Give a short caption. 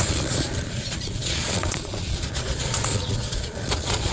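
Chunks of reused sand-cement being crumbled by hand, with fine powder pouring into a bowl of dusty sand: a soft hiss of falling grains with scattered crunches and small cracks.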